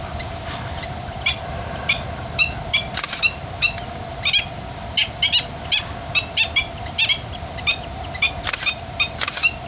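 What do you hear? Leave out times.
Wading birds calling.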